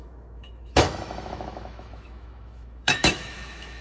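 Metal ceiling fan motor parts, the copper-wound stator and the housing, set down on a workbench: one loud clank with a short metallic ring about a second in, then two quick knocks a little after three seconds.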